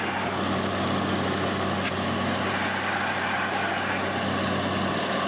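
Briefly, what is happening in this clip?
Truck-mounted borewell drilling rig running loud and steady as it drills, its engine note under a broad rushing noise of air and cuttings blowing up out of the bore.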